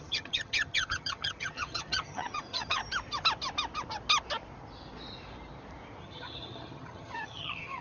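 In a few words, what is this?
squirrel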